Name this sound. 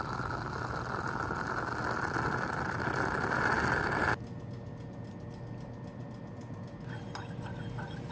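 moka pot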